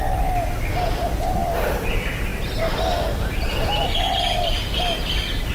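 Birds calling: a string of short, low, arched notes repeating throughout, joined by higher chirping in the middle, over a steady low background noise.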